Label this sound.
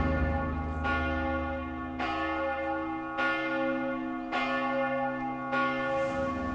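church bell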